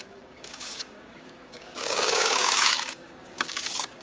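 A metal plastering knife scraping wet texture compound: a few short scrapes, then one longer, louder scrape lasting about a second in the middle, and a couple more short strokes near the end.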